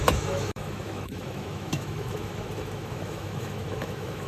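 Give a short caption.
A stainless steel stockpot of pork sinigang simmering under a steady low hum, stirred with a wooden spoon that knocks against the pot a handful of times.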